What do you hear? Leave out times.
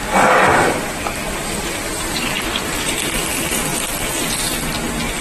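Beef meatballs frying in oil, browning: a faint, steady sizzle with scattered crackles.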